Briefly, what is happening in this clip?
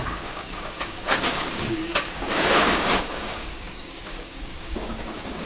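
Wood fire crackling and hissing in a small iron stove, with metal scrapes and clinks now and then as the embers are stirred with a poker in the open firebox.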